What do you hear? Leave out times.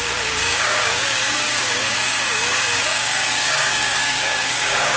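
Handheld die grinder with a small abrasive disc running on bare steel body panel, its pitch wavering as it is pressed on and eased off the metal.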